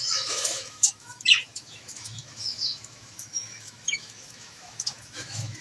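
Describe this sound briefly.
Small birds chirping faintly, scattered short high calls spread through the moment, over a low steady hum.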